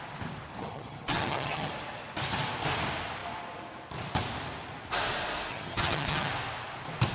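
Several basketballs bouncing on a wooden gym floor: irregular hard thuds, sometimes a few close together, each followed by a long echo in the hall.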